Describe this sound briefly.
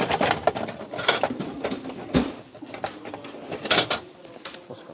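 Plastic clattering and knocking as a gashapon capsule is handled at the capsule-toy machines.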